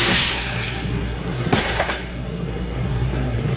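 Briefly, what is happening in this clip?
Small metal clicks and knocks of pliers and hands working at a rear brake caliper bracket, over a steady low workshop hum.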